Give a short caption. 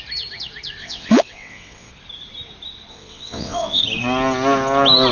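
Cow mooing.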